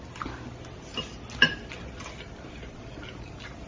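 Fork and chopsticks clicking against ceramic noodle bowls: a handful of short, sharp clinks while eating, the loudest about one and a half seconds in.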